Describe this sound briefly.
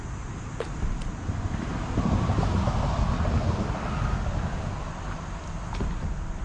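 Steady low rumble of road traffic, with vehicles passing in swells and wind on the microphone.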